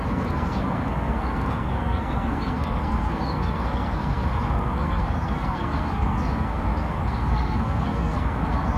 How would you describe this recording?
Although recorded only a few centimetres from the river surface there are almost no audible water sounds. All that can be heard is traffic from the highway on the opposite bank. Actually a canoeist is paddling past but is completely inaudible. The sound is quite clear when listening underwater (next recording).